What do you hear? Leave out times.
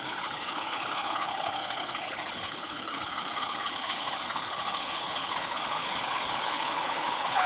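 An OO-gauge model Class 33 diesel and its wagons run along the track.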